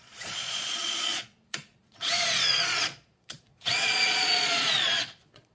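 WORKPRO 12V cordless drill driving a long bolt into a block of wood in three short runs, its motor whine falling in pitch during the last two.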